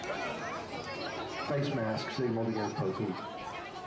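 Spectators chattering, several voices talking over one another, with a nearer, louder voice from about one and a half seconds in.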